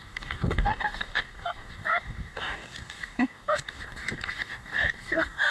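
Camera handling noise and knocks as carried items slip and are grabbed, with a heavy thump about half a second in and a few sharp clicks later.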